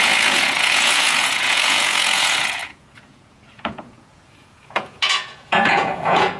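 Cordless electric ratchet running for about three seconds as it spins out a bolt holding the condenser fan to the radiator, then stopping; a few light clicks and clatter of parts being handled follow near the end.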